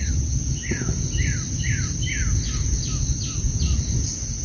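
A bird singing faintly: a series of about nine short, falling whistled notes, roughly two a second, the last few pitched higher and shorter. Underneath is a steady high drone of insects.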